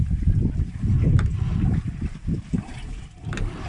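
Uneven low rumble of wind buffeting the microphone aboard a fishing boat at sea, with a couple of sharp clicks, one about a second in and one near the end.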